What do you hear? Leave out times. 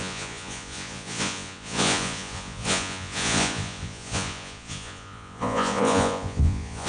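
Scissors clicking and snipping through a black plastic mailing bag, with scattered small rustles.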